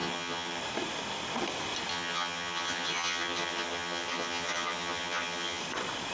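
Small plastic Littlest Pet Shop figurines being handled and set down on a table: faint scattered clicks and taps, with a brief rustle about three seconds in and a sharper click about six seconds in.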